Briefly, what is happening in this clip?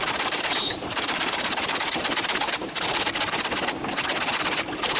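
Garlic being grated on a metal box grater.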